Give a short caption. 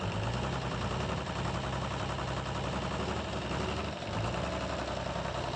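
Komatsu S6D105 turbocharged six-cylinder diesel engine running steadily at idle, an engine with blowby.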